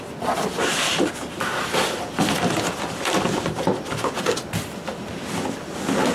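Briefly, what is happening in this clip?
Paper record inner sleeves and cardboard LP jackets rustling and sliding as they are handled, with a few sharp taps.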